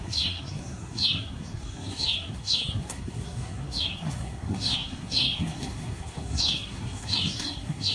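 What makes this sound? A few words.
bird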